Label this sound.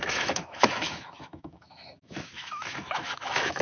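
fish handling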